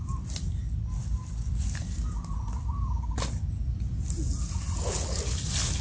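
Wind rumbling on the microphone, with a small bird's short warbling calls several times and a few sharp clicks and snaps of dry sticks being handled at a smoky campfire.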